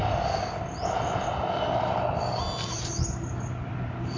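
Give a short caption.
Electric drive and hydraulic gear pump of a 1/14-scale RC hydraulic wheel loader whirring in stretches as it crawls, over a low hum.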